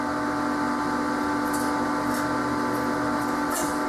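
Slag being pulled off a fresh 6013 stick weld with pliers: a few light clicks and cracks, the sharpest near the end, as the slag lifts off cleanly, a sign the welder is dialed in. A steady machine hum runs underneath.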